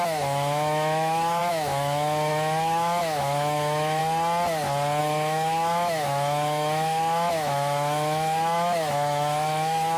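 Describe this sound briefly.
New West 707 two-stroke chainsaw with a 36-inch Oregon bar ripping lengthwise through a log.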